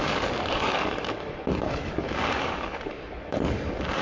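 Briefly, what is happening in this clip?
Aerial fireworks going off.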